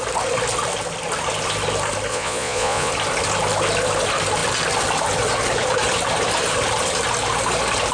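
Ribeye steaks sizzling on a wire grate over a very hot charcoal fire, a steady hiss full of small crackles and pops, with one sharper pop about six seconds in.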